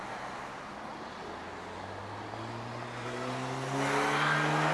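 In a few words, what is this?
vehicle engine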